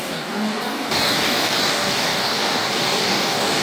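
Moving train's steady rushing noise, which gets louder and brighter about a second in.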